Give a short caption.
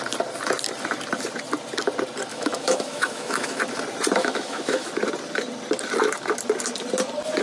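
Hands handling cotton fabric and a cardboard box while hot-gluing a fabric lining inside it: irregular rustling and scratching with scattered small clicks and taps, and a few sharper knocks standing out.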